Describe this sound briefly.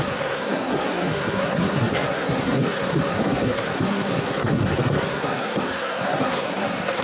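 A steady mechanical hum, fan-like, under scattered light knocks and clacks of wooden parts being handled and fitted together by hand.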